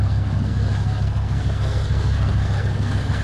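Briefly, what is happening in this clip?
Fishing boat's engine running with a steady low hum, over water rushing and churning along the hull.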